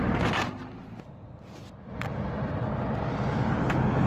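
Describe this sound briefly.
Road traffic.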